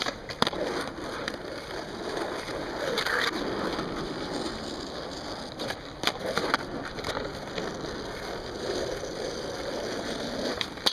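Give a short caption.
Skateboard wheels rolling steadily over asphalt, broken by several sharp clacks of the board's tail popping and the board landing during tricks.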